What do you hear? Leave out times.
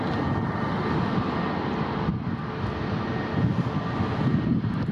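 Airplane engines running loud and close, a dense steady rumble with a faint high whine over it.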